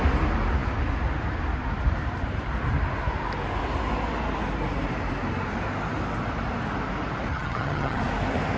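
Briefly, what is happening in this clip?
City street traffic.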